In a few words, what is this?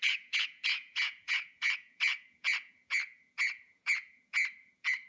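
cockatiel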